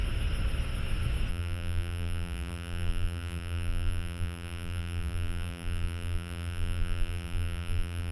北投區關渡里, Taipei City - Environmental sounds
Traffic Sound, Environmental sounds, Birdsong, Frogs
Binaural recordings
Beitou District, 關渡防潮堤, 17 March 2014